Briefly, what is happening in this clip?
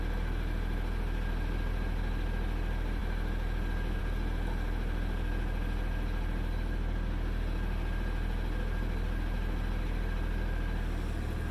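Mahindra Max 26XL compact tractor's diesel engine idling steadily.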